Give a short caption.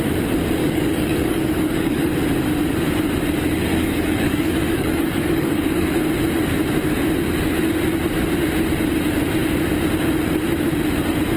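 Cessna 152's four-cylinder Lycoming O-235 engine and propeller running steadily in flight, heard from outside the aircraft with wind rushing over the microphone. The pitch holds constant throughout.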